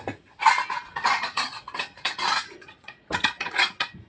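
Metal dishes and utensils clattering and clinking in a run of bursts, with a short break about three seconds in before a few more clanks.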